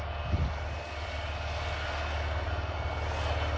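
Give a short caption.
Diesel engine of the Iarnród Éireann track recording vehicle, a self-propelled yellow rail car, running steadily as it travels along the line, with a low drone and a rush of running noise that grows louder as it draws nearer.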